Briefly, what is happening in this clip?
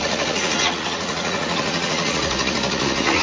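Engine-driven, belt-driven ice-crushing machine running and grinding blocks of ice into crushed ice, a loud steady mechanical clatter.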